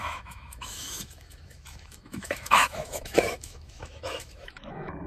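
A bulldog panting in short repeated breaths, with two louder sharp bursts about three seconds in.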